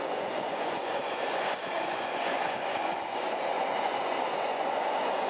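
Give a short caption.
A Class 66 two-stroke diesel locomotive passes at speed.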